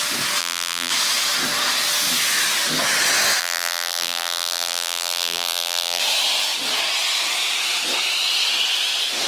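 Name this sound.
steam locomotive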